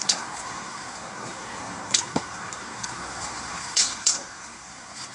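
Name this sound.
clicks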